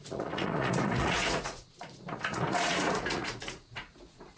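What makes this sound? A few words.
marbles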